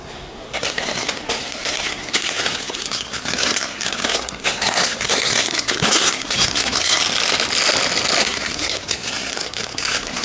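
Thin plastic packet of piston rings crinkling and rustling as it is handled by hand, starting about half a second in.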